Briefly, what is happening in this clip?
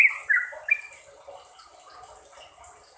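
Yellow-vented bulbul (trucukan) singing.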